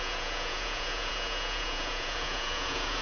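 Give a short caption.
Electric hand mixer switched on and running steadily, its beaters whipping eggs in a glass bowl.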